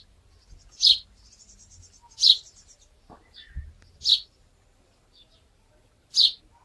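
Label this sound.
robin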